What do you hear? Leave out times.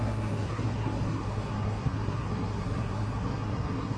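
Forklift engine running steadily.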